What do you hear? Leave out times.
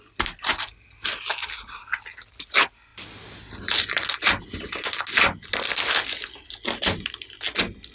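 Glossy slime mixed with clay, floam and glitter being kneaded, folded and squeezed by hand: wet squishing and crackling, with irregular sharp pops and clicks.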